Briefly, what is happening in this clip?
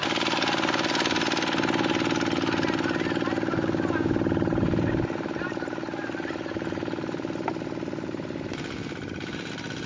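Single-cylinder diesel engine of a two-wheel walking tractor running steadily under load as it pulls a loaded trailer through a muddy paddy.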